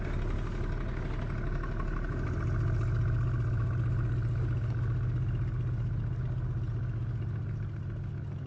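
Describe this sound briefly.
An engine running steadily with a low hum.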